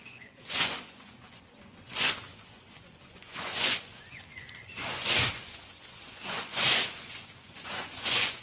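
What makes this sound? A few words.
pruning hook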